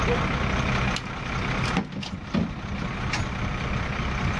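Fire engine's engine running steadily: a low drone under a steady hiss, with a few short knocks in the middle.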